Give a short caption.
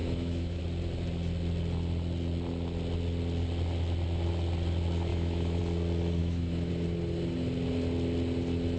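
Piper PA-34 Seneca II's two six-cylinder piston engines and propellers droning steadily in flight, heard inside the cabin, with some of the overtones pulsing slowly on and off.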